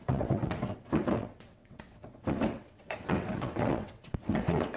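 A stiff plastic ATV footwell panel on a Yamaha Grizzly scraping and knocking as it is worked into place by hand. It comes as a series of irregular scrapes, with a sharp click a little past four seconds in.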